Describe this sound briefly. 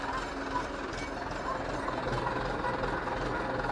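Ursus C-360 tractor's four-cylinder diesel engine idling steadily, with a few short metallic clinks as steel hitch parts are handled.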